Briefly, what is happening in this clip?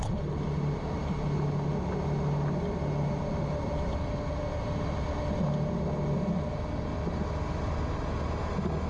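Honda ST1300 Pan European motorcycle on the move, its V4 engine running steadily under a constant rush of road noise. The engine pitch drifts slowly up and down.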